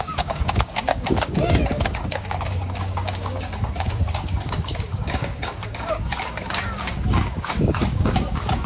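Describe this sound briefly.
Horses' hooves clip-clopping at a trot on a tarmac road, a busy run of sharp strikes from more than one horse.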